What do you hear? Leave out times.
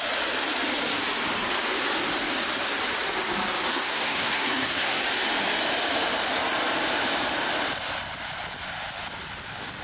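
Traffic on a wet city road.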